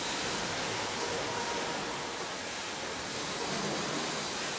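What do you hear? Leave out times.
Steady, even rushing noise of a factory floor, with no distinct machine strokes or rhythm.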